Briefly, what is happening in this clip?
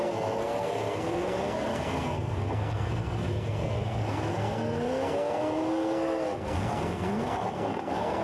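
Dodge Ram pickup's V8 engine heard from inside the cab, revving up and dropping back again and again as the truck accelerates and backs off in a demolition derby.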